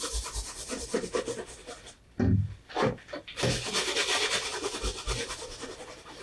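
A cloth rag rubbing across an oil-painted canvas on an easel, in two long spells of scrubbing, wiping back the wet paint so the colour underneath comes through. There is a short thump about two seconds in.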